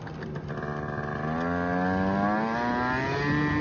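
Moped engine pulling away and accelerating: its pitch holds low for about a second, climbs steadily, then steps up higher near the end.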